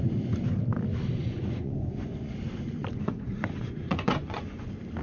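Wind rumbling and buffeting on the microphone, with scattered light clicks and knocks that come more often in the second half.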